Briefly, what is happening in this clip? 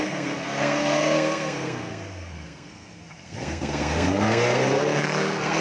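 Suzuki Jimny's engine revving hard in repeated bursts, the pitch climbing and falling each time, with short lulls between bursts as it struggles through deep mud.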